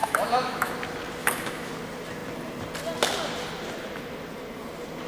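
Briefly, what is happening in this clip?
A table tennis ball clicking off bats and the table during rallies.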